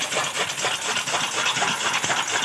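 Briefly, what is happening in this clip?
Old camel-driven chaff cutter (toka machine) running: its gear drive and flywheel knives make a fast, steady mechanical clatter as green fodder is chopped.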